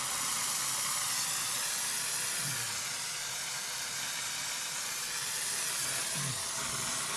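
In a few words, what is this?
torch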